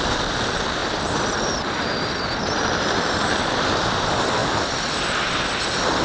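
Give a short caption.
Wind rushing past the onboard camera of a Tracer RC glider in flight: a steady airflow rush that swells and eases, with a faint high whistle above it that dips and rises in pitch.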